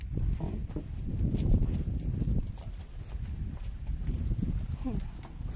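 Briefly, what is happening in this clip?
Wind buffeting a handheld camera microphone during a walk outdoors, an uneven low rumble, with a few footsteps and handling knocks.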